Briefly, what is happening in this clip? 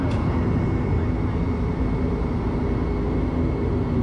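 Yamaha YZF-R1 superbike's inline-four engine running in the pits, idling steadily.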